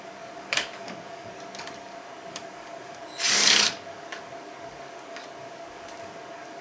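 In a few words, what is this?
cordless drill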